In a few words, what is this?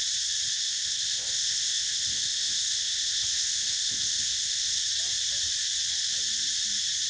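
insects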